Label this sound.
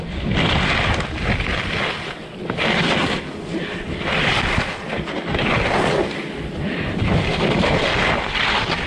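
skis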